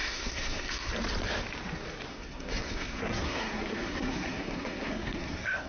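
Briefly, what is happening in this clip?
GT Aggressor Pro mountain bike riding a dirt forest trail: tyres rolling over packed dirt and dry leaves, the bike rattling sharply over bumps several times.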